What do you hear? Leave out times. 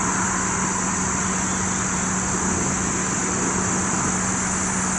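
Insects chirring steadily in a high band over the low, steady engine hum of a distant diesel locomotive.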